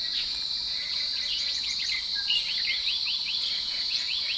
種瓜路4-2號, 桃米里 Puli Township - Early morning
Birdsong, Chicken sounds, Frogs chirping, Early morning
Nantou County, Taiwan, June 2015